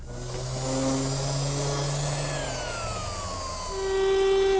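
Compact laminate trimmer router with a 1/4-inch roundover bit running as it rounds over the edge of redwood trim. Its pitch drops partway through, runs louder near the end, then starts to wind down in pitch.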